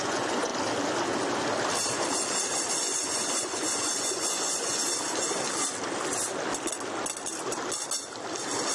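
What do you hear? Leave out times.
A fast creek rushing over rocks: a loud, steady wash of water throughout.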